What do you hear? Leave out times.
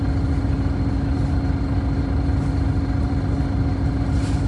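City bus engine idling steadily, a constant low rumble with a steady hum.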